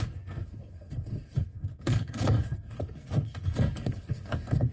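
Hands handling the fuel pump assembly's hose and wiring loom in the fuel tank opening: a series of plastic clicks and knocks with rustling, the loudest knock about two and a half seconds in, over a steady low hum.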